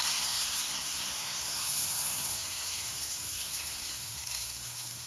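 Coconut milk poured into a hot wok of fried tofu and vegetables: the frying sizzle gives way to the sound of liquid pouring in, the hiss fading gradually as the milk covers the pan.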